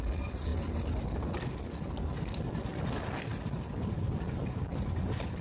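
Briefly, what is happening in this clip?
Heard from inside the cabin, the steady engine and airflow noise of a Boeing 777-300ER on final approach.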